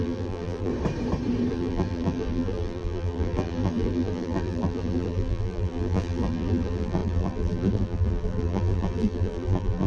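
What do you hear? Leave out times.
Indian Railways passenger coaches rolling past: a steady, loud rumble of wheels on the rails with frequent clicks of wheels passing over rail joints.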